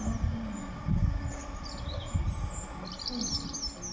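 Small birds chirping in short, high calls that slide up and down, over a low, uneven rumble of outdoor noise.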